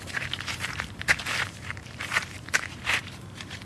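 Footsteps of people walking, a crisp step roughly twice a second.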